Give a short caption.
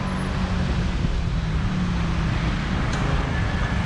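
City street traffic: car and bus engines running as vehicles pass, a steady rumble with an engine hum that rises and fades.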